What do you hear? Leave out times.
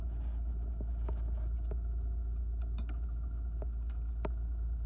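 Steady low rumble aboard a small fishing boat, with scattered light knocks and clicks from handling as a hooked grunt is brought up and landed.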